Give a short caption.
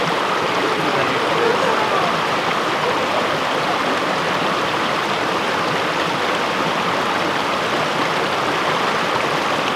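A shallow, rocky creek running over and between stones: a steady rush of flowing water.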